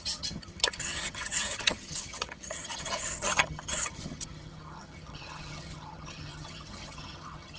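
Timber blocks handled on a workbench: knocks and rough rubbing of wood on wood for the first half, then quieter scratching of a ballpoint pen drawing layout lines on the wood. A steady low hum runs underneath.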